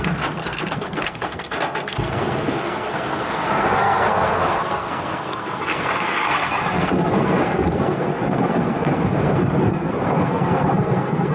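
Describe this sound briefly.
Rain pattering with thunder from close lightning.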